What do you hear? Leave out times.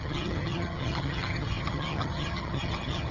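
Cattle lowing.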